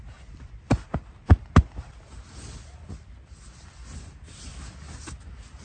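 Four sharp knocks or taps in quick succession about half a second in, the last two the loudest, over a faint background.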